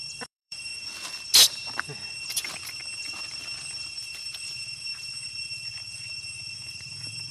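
Steady high-pitched drone of insects, cut off for a moment near the start, with one short, very loud sharp sound about one and a half seconds in and a few faint clicks after it.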